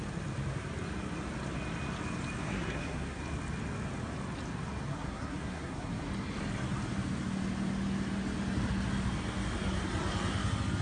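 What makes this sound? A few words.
deep frying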